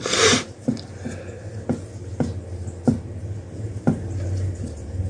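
Fingers pressing pie dough into a pie dish: faint soft taps and light knocks every half second to a second, with a brief breathy rustle about half a second in, over a low steady hum.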